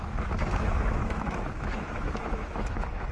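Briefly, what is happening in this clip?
Mountain bike riding fast down a dirt trail: steady wind rush on the microphone, with tyre noise and the bike's scattered rattles and knocks over bumps.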